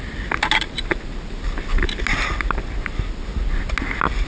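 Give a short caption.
Ice axe and climbing gear knocking and scraping on granite as a climber moves up the rock.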